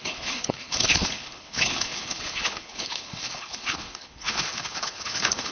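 Clattering and knocking of a wire-mesh bird cage being handled, loudest about a second in, with domestic pigeons cooing.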